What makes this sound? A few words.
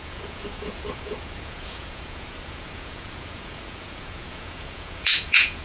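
clicker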